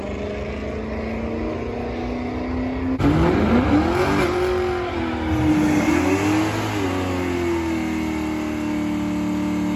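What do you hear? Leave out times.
1979 Camaro doing a burnout.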